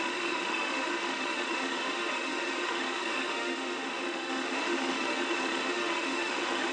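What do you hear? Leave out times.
Gas combi boiler firing up.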